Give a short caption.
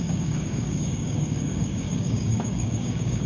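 Crickets trilling steadily in a high, pulsing chorus over a constant low rumble.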